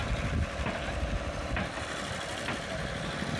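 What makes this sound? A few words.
engine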